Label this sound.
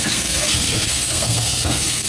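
frying garlic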